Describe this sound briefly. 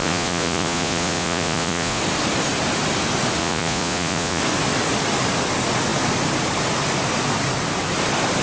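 Waterfall: water pouring in several streams down broad sloping rock slabs into a pool, a steady rush with no break.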